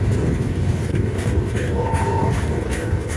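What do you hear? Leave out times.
Passenger train coach running along the track, heard from an open door with wind noise: a steady low rumble with wheels clicking over rail joints and points.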